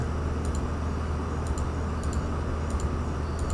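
Computer mouse clicking: a series of light clicks at an uneven pace as letters are picked one by one on an on-screen keyboard, over a steady low electrical hum.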